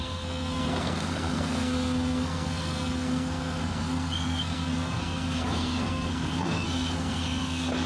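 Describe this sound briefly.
Sunward SWE210ELR long-reach excavator's diesel engine running steadily under working load with a humming drone as it digs through mud, with a few short knocks from the bucket and boom.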